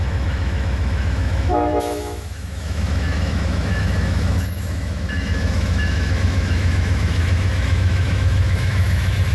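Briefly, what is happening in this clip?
Amtrak passenger train passing, led by a GE P42DC diesel locomotive.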